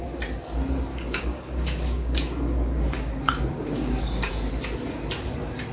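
Fingers mixing and squishing rice with chicken curry on a metal plate while eating by hand, with soft wet squelches and scattered sharp clicks.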